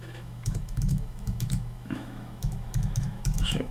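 Computer keyboard typing: a run of irregular keystrokes as a word is typed.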